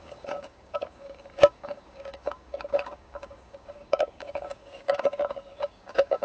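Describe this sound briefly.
Rim of a thin steel food can being bent into a pouring spout with pliers: irregular sharp metallic clicks and creaks, with the can ringing in a steady tone between them.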